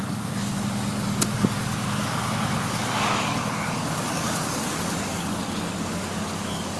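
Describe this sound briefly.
Steady low engine hum.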